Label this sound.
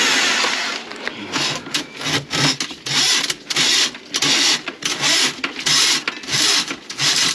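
electric motor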